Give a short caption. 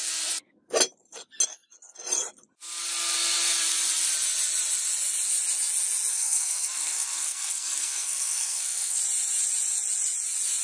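Angle grinder grinding the edge bevel of a rusted steel sword blade: a steady motor whine with a grinding hiss, the pitch dipping as the disc bears down.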